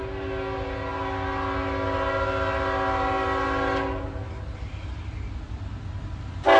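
Passing train's horn: a long blast that cuts off about four seconds in, then after a short pause a second, louder blast starting near the end, over the steady low rumble of the train.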